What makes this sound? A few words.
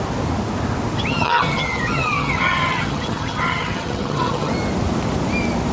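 crow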